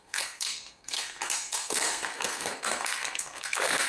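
Plastic packaging bag crinkling and crackling as it is pulled open and handled, a dense run of sharp irregular crackles, loudest just before the end.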